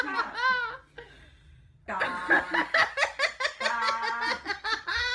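A person laughing hard in two bouts. The first ends about half a second in; the second starts about one and a half seconds in and ends in a long drawn-out note.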